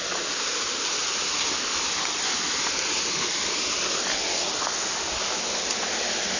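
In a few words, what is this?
waterfall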